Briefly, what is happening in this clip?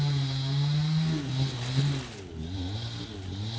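Chainsaw running at a distance while trees are being cut.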